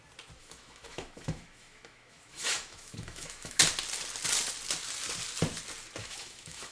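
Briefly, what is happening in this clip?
Cardboard card boxes being handled and unwrapped: packing tape and plastic shrink wrap tearing and crinkling, with a few dull thunks as boxes are set down on the table.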